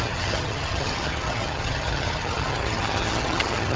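Steady low rumble of street traffic and wind rushing past a camera moving at bicycle speed among cars.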